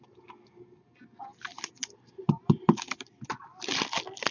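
Silver foil trading-card pack wrapper crinkling and rustling as it is handled, with a few sharp knocks about two and a half seconds in.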